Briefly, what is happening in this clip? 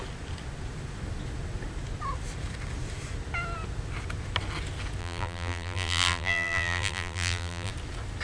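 Young kittens, about two and a half weeks old, mewing.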